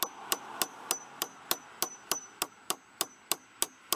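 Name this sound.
hammer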